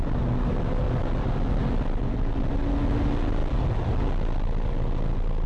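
2017 Porsche 911 GTS's twin-turbo flat-six pulling hard as the car accelerates down a straight past 100 mph, under a loud, steady rush of wind and road noise.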